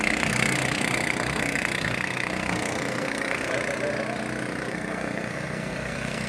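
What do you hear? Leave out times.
A longtail boat's engine running steadily, an unbroken drone with a wavering higher whine.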